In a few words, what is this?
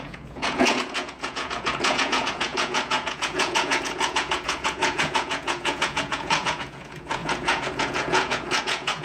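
puppy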